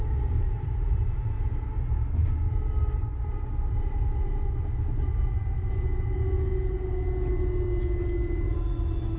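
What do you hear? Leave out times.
Uijeongbu light rail train, a rubber-tyred VAL car, running between stations: a steady low rumble under the whine of its drive in several tones.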